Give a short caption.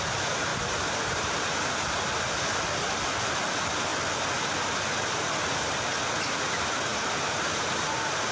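A steady, even hiss of background noise with no distinct events standing out.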